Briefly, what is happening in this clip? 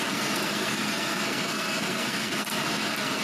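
Steak cubes sizzling in a frying pan over a steady motor hum.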